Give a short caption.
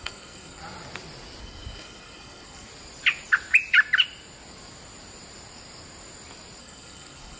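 Stripe-throated bulbul singing short bubbly phrases of several quick notes.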